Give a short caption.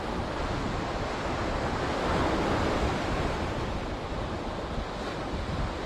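Surf breaking on a sandy beach.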